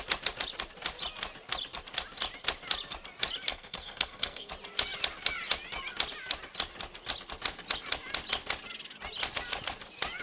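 Typewriter keystrokes: a rapid, uneven run of sharp clacks, several a second, with a short pause near the end.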